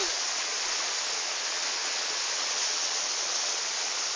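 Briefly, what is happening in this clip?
Rocky stream flowing steadily over stones, a constant rush of water.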